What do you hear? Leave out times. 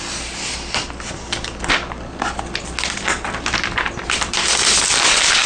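Thin plastic protective wrap being peeled off a new laptop, crackling and crinkling in quick sharp bursts.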